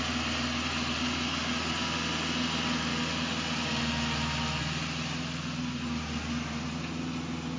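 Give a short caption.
Compact tractor's diesel engine running steadily under load as it works a flooded paddy field on cage wheels.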